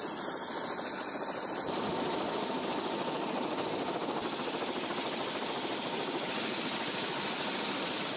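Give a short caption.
Helicopter running on the ground with its rotor turning: a loud, unbroken rush of rotor and engine noise with a thin steady turbine whine over it.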